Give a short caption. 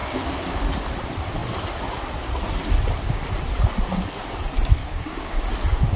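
Steady rush of sea water lapping around a boat, with a few faint knocks.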